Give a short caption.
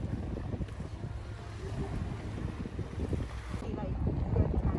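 Wind buffeting the microphone, a steady low rumble with no clear tone.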